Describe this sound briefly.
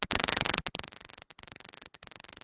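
Harsh static hiss on the video-call audio that cuts out in brief gaps many times.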